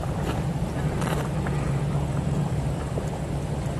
Cows walking eating in waterlogged field, Lübbenau, Germany - Cows walking and eating in a waterlogged field, a plane almost resonates.
A herd of light brown cows in a wet waterlogged field, squelching as they walked and ate. Two walkers were filming, murmuring occasionally. It is windy in the trees behinf me. A very small plane drones above, almost resonating in the landscape.
Brandenburg, Deutschland